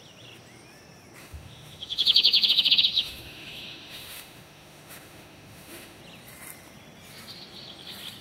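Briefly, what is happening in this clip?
Birdsong.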